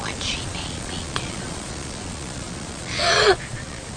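A faint whispering voice, then a loud, sharp breathy burst about three seconds in that cuts off suddenly.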